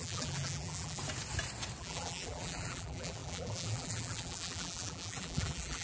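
German Shepherds panting and moving about in grass and dry leaves, with irregular soft rustles and footfalls.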